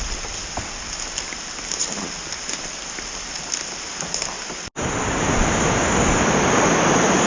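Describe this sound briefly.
Rushing whitewater of a creek in flood.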